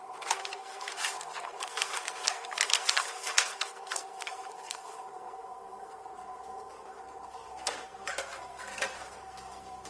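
Paper rustling and crinkling as sheets are handled: a dense run of short crackles for the first few seconds, then only a few scattered ones, over a steady hum.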